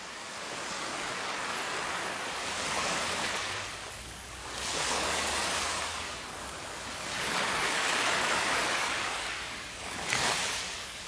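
Small waves washing up over sand at the shoreline, the surf swelling and drawing back about four times.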